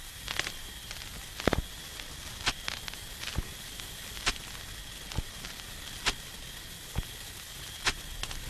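Crackling ambient sound from a Raspberry Pi noise toy: sharp, irregular crackles and clicks, roughly one a second, over a steady low rumble and a faint steady high tone.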